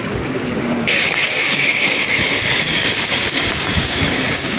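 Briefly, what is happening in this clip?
River water rushing and flowing steadily.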